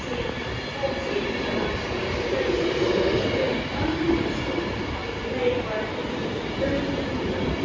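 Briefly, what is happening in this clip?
Class 390 Pendolino electric train running slowly past at the platform as it arrives.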